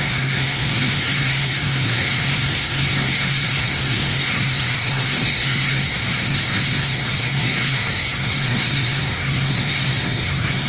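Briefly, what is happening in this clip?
Grizzly G0704 CNC mill cutting an aluminium block, with a steady hiss from the coolant nozzles blowing at the cutter.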